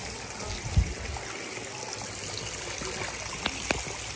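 Water trickling steadily into a koi pond. A low thump comes about a second in, and two sharp clicks come near the end.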